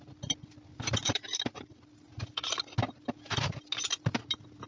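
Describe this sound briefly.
Short pieces of cut rectangular steel tube and steel hammer heads clinking and scraping against each other and the workbench as they are handled.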